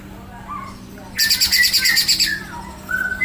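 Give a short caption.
Caged pijantung gunung songbird singing vigorously.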